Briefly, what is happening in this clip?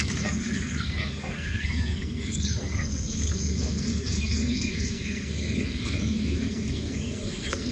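Outdoor ambience on open water: a steady low background with faint bird chirps and a few scattered clicks.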